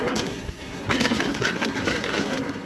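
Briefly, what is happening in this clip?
Full-suspension mountain bike (2021 Scott Spark 970) riding fast down a dirt trail: a steady rush of tyre and trail noise with constant clicking and rattling from the bike over bumps.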